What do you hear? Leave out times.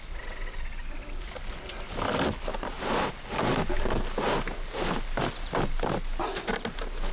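Rustling and scraping of dry hay and twine as hands tie off and tuck in a bale in a wooden hand-built hay baler.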